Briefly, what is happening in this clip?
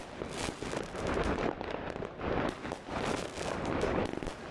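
Spring Wind 'Flowerbed' 100-shot fireworks cake firing shot after shot in quick, unbroken succession, each shot bursting into a shower of stars.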